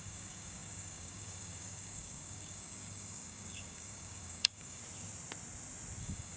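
Steady high-pitched insect chorus over a low, uneven rumble, with one sharp click about four and a half seconds in.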